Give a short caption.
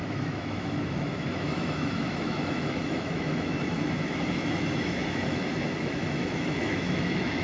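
Metronom double-deck passenger train running past on the tracks.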